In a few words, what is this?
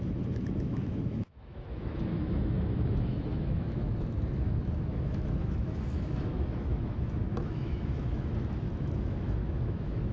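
wind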